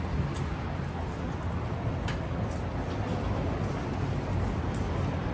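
Steady low rumble of city traffic, with a few faint ticks.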